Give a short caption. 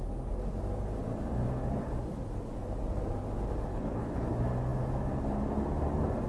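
A car's engine and tyre noise, heard from inside the cabin while driving. The sound is a steady low rumble, with the engine note rising and falling slightly.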